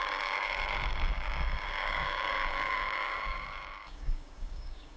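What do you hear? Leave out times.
Electric rotary polisher buffing oxidised fibreglass gelcoat with cutting compound.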